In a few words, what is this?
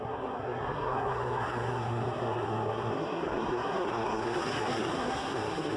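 machine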